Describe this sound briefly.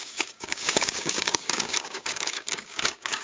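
A folded paper leaflet being unfolded and handled.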